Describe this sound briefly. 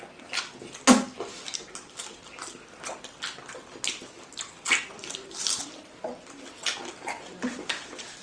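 Close-up wet eating sounds: chewing and lip smacks, and fingers squishing curry-soaked rice, as an irregular run of short clicks and squelches.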